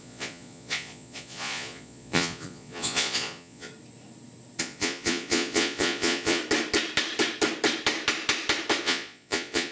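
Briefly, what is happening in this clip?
Pneumatic planishing hammer striking sheet steel while a vent pod is reshaped: scattered single blows.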